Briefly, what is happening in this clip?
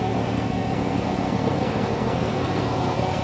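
Ogawa XT600 self-propelled flail mower running steadily as it mulches brush, its 15 hp, 420cc single-cylinder OHV engine held at a constant working speed.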